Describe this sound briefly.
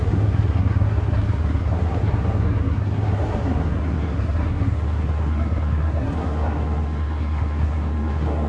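A motor boat's engine running at speed: a steady low drone, with the rush of water under it.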